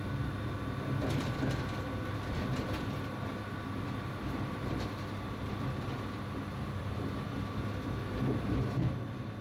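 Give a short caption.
Tram running along its track: a steady hum with a constant tone over it, and a few short knocks along the way.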